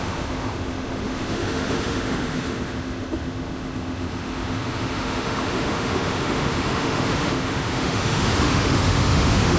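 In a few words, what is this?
ocean waves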